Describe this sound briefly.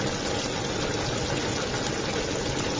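Chicken thighs simmering in a soy, fish-sauce and lemon marinade in a frying pan, a steady bubbling as the sauce reduces, with a few sharp clicks.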